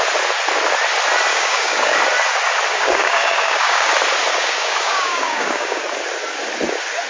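Small North Sea waves breaking and washing up on a sandy beach: a steady hiss of surf.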